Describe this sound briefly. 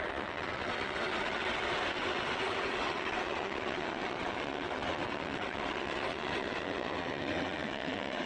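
Long freight train of covered coil wagons and flat wagons rolling steadily past, its wheels rumbling and clattering on the rails, with a steady high squealing tone from the wheels running over it.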